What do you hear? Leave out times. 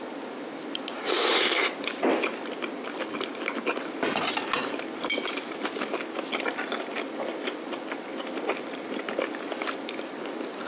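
Someone eating a tofu rice bowl: a metal spoon clinking and scraping against a ceramic bowl, with chewing in between. Many sharp little clinks are scattered throughout, with a few louder scrapes now and then.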